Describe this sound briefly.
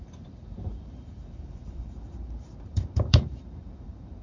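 Scattered sharp taps and knocks from hands working on a bamboo cutting board while a raw salmon fillet is seasoned. They come singly and in quick clusters.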